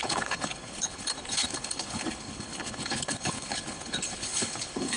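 Hand tools and parts being handled: quiet, irregular clicks and light knocks, the sharpest about a second in.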